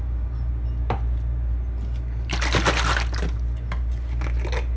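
Kitchen handling noise: a brief crinkling rustle about two and a half seconds in, with a few light clicks before and after it, over a steady low hum.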